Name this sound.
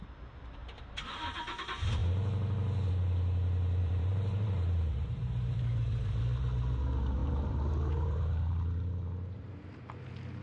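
car engine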